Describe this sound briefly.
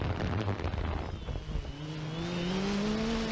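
DJI Phantom 1 quadcopter's motors and propellers buzzing loudly, picked up by the camera on board, with wind rushing over the microphone.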